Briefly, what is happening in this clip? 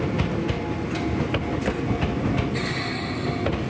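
Enoshima Electric Railway (Enoden) electric trains running slowly on the track, wheels rumbling on the rails with high-pitched wheel squeal.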